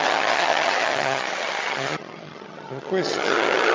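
Large football stadium crowd, loud and steady, swelling as an attack reaches the penalty area, then cut off abruptly about two seconds in. Quieter crowd sound and a commentator's voice follow.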